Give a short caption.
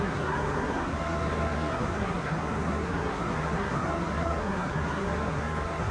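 Rubber-tyred metro train running at speed through a tunnel, heard from inside the car: a steady rolling rumble with the hum of the metro ventilation fans.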